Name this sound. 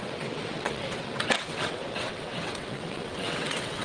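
impact driver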